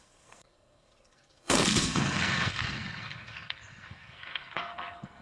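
A 300 PRC rifle fired without its muzzle brake, a single sharp report about one and a half seconds in, with a long rolling echo. About three seconds later comes a faint ping of the bullet striking the distant steel gong, ringing briefly.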